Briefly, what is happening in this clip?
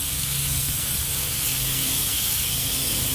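GSI Creos Mr.Hobby PS.770 gravity-feed double-action airbrush hissing steadily as it sprays fine paint lines, with a few brief swells in the hiss.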